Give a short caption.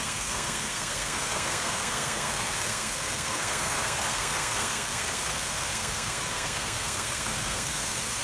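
Torrential thunderstorm rain falling steadily, a dense even hiss with no thunder heard.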